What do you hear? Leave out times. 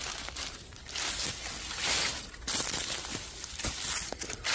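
Footsteps through dry fallen leaves and pine needles on a forest floor, an irregular run of crackling, rustling steps.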